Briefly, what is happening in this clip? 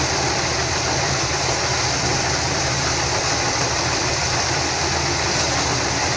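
Rice threshing machine running steadily under load while sheaves of rice are fed into it: a constant engine drone with a broad hiss over it.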